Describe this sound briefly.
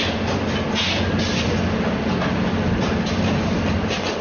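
Machinery of an oil/fuel filter element assembly line running.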